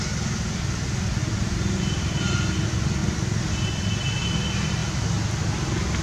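Steady low outdoor rumble with a faint hiss above it, and a few faint, thin high tones about two seconds in and again between three and a half and five and a half seconds in.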